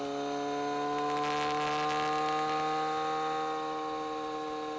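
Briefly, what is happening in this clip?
BMW K1200R's inline four-cylinder engine and exhaust under way.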